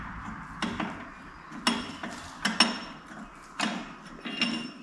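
Irregular metallic clinks and knocks of a wrench and socket on the primary clutch bolt of a Polaris RZR XP 1000 as the bolt is worked loose. There are about eight of them, a second or less apart, and several ring briefly.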